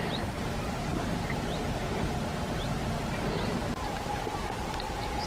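Outdoor ambience: a low steady rumble with scattered faint, short rising bird chirps. A faint steady hum joins about three and a half seconds in, with a few soft clicks.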